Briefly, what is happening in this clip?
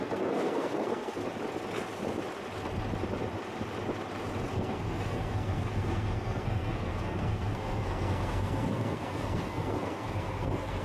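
Motorboat engine running steadily under way at sea, a deep drone, with wind on the microphone and rushing water.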